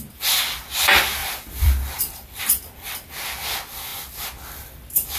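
Grooming scissors snipping a dog's coat in short, irregular cuts, the loudest just over half a second in.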